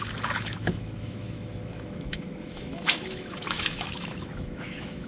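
A hooked crappie being landed at the side of a boat: small clicks and a brief splash about two and a half seconds in as the fish is lifted from the water, over a steady low hum.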